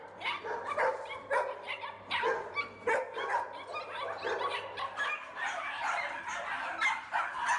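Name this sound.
dogs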